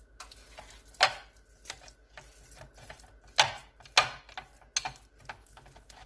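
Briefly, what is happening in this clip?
Spoon knocking and scraping against a glass mixing bowl while a thick, sticky mashed-plantain dough is stirred, in irregular clinks, over a faint steady hum.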